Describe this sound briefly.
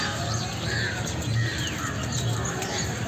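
Birds calling outdoors.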